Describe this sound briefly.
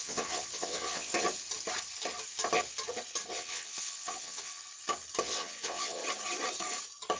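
Food sizzling as it fries in a hot pan, stirred with a metal utensil that clicks and scrapes against the pan.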